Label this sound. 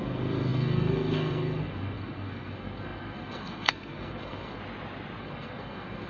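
hum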